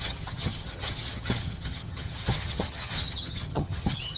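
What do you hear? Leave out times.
Irregular knocks, thuds and scrapes of a wooden stick jabbing soil into a large pot around a tree's root ball, with small birds chirping now and then.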